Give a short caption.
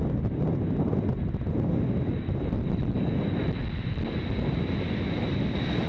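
Boeing B-52 Stratofortress's eight Pratt & Whitney TF33 turbofan engines at takeoff power as the bomber lifts off and climbs past.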